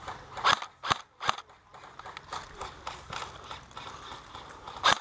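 Airsoft gunfire: three sharp cracks in quick succession about a second in, and one more near the end, with fainter irregular clicks and rustle between.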